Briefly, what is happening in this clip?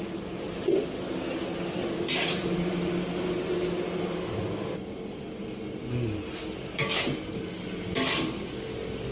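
Metal spatula scraping and striking a large metal wok while stir-frying a big batch of fried rice.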